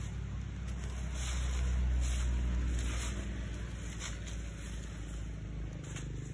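A loud, steady low rumble that swells about two seconds in and eases off, with a few brief crackles of dry leaves and plastic being rummaged through by hand in a pile of rubbish.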